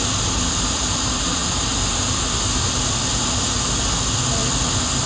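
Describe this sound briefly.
Hot-air rework station blowing a steady hiss of hot air over the board while reflowing a BGA RAM chip, to re-seat its solder balls.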